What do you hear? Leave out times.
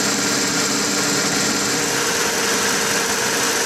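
Milling machine running with a fly cutter taking a light facing cut across an aluminium block: a steady machine hum and whine.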